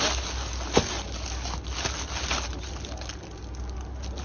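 Clear plastic wrap crinkling and rustling as packs of vacuum-sealer bags are handled, with one sharp tap about half a second in, over a low steady hum.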